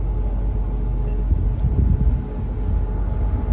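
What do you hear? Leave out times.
Diesel engine of a Cat M322C wheeled excavator running steadily close to the microphone: a low, even rumble with a steady tone above it.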